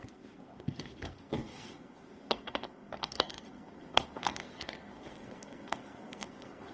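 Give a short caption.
Scattered light clicks and taps of hands handling RC truck parts: a wheel nut and a plastic paddle tire being fitted back onto the wheel hub.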